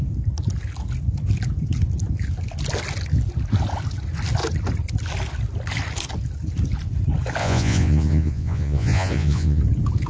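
Wet nylon gill net rustling and dripping as it is hauled and fish are worked free of the mesh, in short irregular bursts, over a steady low rumble of wind on the microphone.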